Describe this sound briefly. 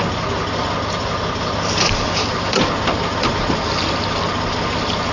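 A few sharp wooden knocks as cargo is handed down onto a wooden boat alongside.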